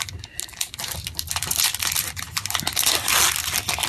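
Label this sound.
foil wrapper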